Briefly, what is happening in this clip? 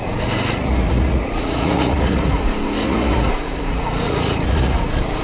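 ATV engine running under changing throttle as it is ridden, its pitch rising and falling several times. A few short knocks come through along the way.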